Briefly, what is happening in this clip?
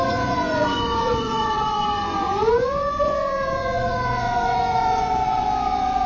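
Fire-truck sirens wailing, heard from inside a fire tanker's cab. At least two sirens overlap out of step, each slowly rising and falling in pitch, over a low engine rumble.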